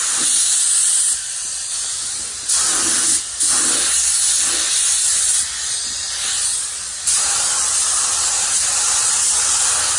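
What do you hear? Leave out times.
Air-fed paint spray gun hissing as it sprays a motorcycle rear fender, in long passes broken by several short pauses where the trigger is let off.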